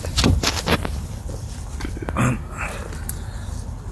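Two sharp knocks about half a second apart as a chilli plant's root ball is handled, followed by soft rustling and crumbling of potting soil.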